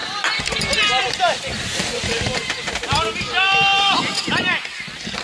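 Footballers shouting to each other on an open pitch, with one long held call about two-thirds of the way in. A few short sharp knocks are heard in the first second and a half.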